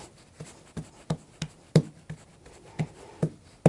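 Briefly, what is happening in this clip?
Hands patting a lump of biscuit dough flat on a floured wooden board.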